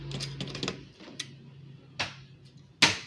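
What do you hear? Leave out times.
Irregular sharp clicks and taps of hard plastic parts being handled and pushed into place in an inkjet printer's print carriage during a printhead swap.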